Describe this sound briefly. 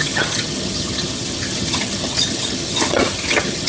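A small dog crunching dry kibble: sharp crunches come in short clusters, with quiet pauses between mouthfuls.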